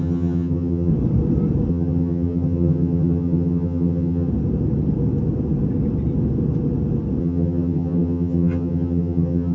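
Steady cabin noise inside an Airbus A320 in flight: engine and airflow noise heard as a deep, even rumble.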